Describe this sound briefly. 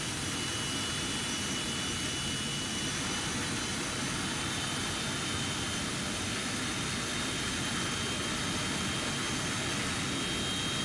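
Jet engines of a jet-powered fire truck running at full blast with a steady high turbine whine over the rushing exhaust.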